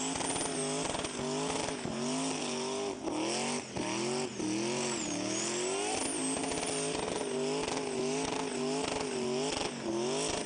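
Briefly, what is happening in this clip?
Twin-turbo, supercharged Audi engine held at high revs through a burnout, its pitch wavering up and down, with tyres squealing.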